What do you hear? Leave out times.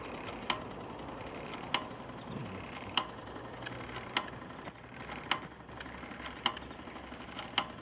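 Belt-driven tinplate Doll blacksmith toy.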